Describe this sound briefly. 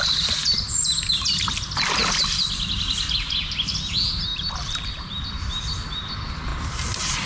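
Small birds chirping and trilling over a low steady rumble.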